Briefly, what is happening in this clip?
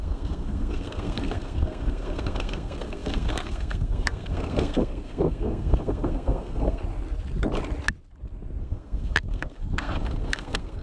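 Wind rushing over the microphone of a camera carried on a mountain bike running down a bike-park trail, with a steady rumble and frequent sharp knocks and rattles over rough ground.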